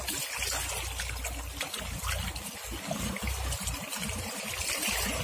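Choppy harbour water lapping and splashing, with wind buffeting the microphone in irregular low gusts.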